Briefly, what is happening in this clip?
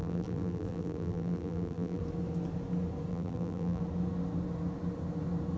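Steady low machine hum.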